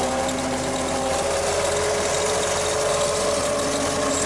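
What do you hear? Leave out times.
MTZ-50 tractor's four-cylinder diesel engine running steadily under way, heard from inside the cab.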